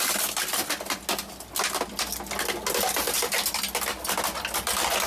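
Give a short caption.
Twin-shaft industrial shredder tearing up plastic printer parts: a dense, continuous run of cracking, snapping and crunching plastic as the cutter discs chew through.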